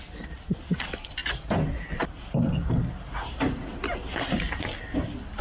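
A series of short, separate clicks and knocks from a Land Rover Discovery 3's open bonnet being handled and pulled down.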